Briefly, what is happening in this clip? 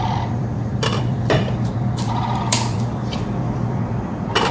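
Hand wrench and lug nuts clicking and clinking as the nuts are worked loose on a car wheel: a few sharp metal knocks spread through, with short runs of ticking.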